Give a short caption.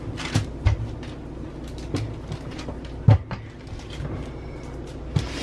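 Rolling pin working a sheet of dough on a countertop: irregular knocks and clacks as the pin rolls, shifts and is pressed down, a few of them sharper.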